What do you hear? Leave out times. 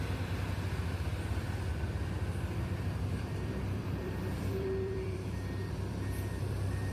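Komatsu PC1250 mining excavator's large diesel engine running steadily under load as it loads a haul truck.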